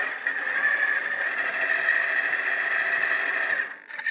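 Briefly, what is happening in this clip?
Small electric motors whining steadily, with several fixed tones.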